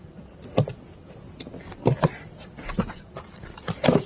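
Cardboard boxes being handled and opened: scattered light taps, scrapes and rustles of packaging, a few each second.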